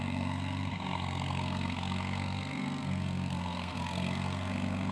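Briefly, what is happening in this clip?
Farmall tractor's four-cylinder engine running steadily at low speed while it pulls a spring-tine harrow over loose soil.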